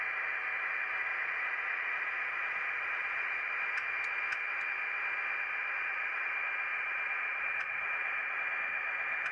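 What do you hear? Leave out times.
Simulated diesel locomotive engine from an ESU LokSound Select sound decoder, played through a tiny 14 x 25 mm speaker, so the sound is thin and tinny. It runs steadily.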